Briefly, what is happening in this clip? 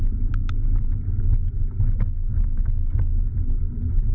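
Fiat Panda 4x4's 1.0-litre four-cylinder engine running as the car drives over a rough dirt track, heard from a camera mounted outside the car: a steady low rumble of engine and tyres, with many scattered sharp clicks and ticks.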